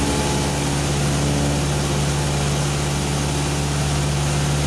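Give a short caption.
Cessna 172SP's four-cylinder Lycoming engine and propeller droning steadily in the cabin during the climb in the traffic pattern.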